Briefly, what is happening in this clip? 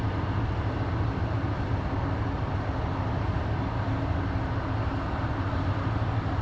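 Claas Lexion 560 combine harvester running steadily while harvesting grain: a constant engine hum with the noise of its cutting and threshing machinery, unchanging throughout.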